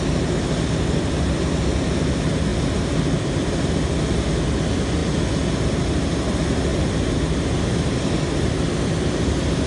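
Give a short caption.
Helicopter in flight, heard from on board: a steady, loud drone of rotor and engine that holds unchanged throughout.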